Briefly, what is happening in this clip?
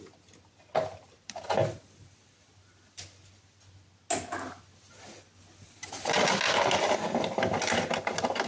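A few separate clicks.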